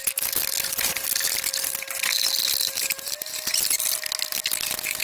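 Irregular light clicks, taps and rustling of hands working around the composting toilet's vent-fan housing, hose and wiring, with the camera handled close by.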